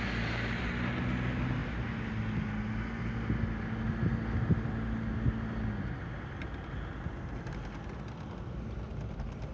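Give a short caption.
Car engine hum and road noise inside an SUV's cabin while driving.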